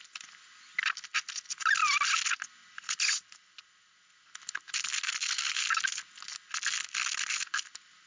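Felt-tip markers colouring on paper: runs of quick, scratchy back-and-forth strokes with short pauses between, some of them squeaking.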